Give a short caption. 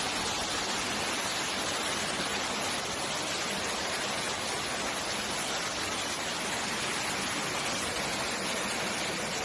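Muddy floodwater rushing through a gully: a loud, steady rush of water.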